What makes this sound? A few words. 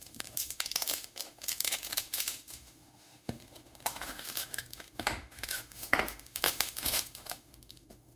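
plastic wrap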